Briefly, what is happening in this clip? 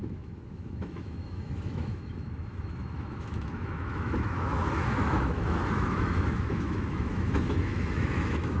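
Loaded mineral hopper wagons of a freight train rolling past close by: a continuous rumble of steel wheels on rail, with a rapid clicking and clatter from the wheels and couplings.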